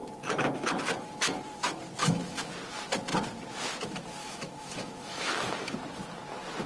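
Metal stovepipe sections clicking, knocking and scraping as they are pushed up and fitted through the tent's chimney opening, with a few stretches of rubbing in between.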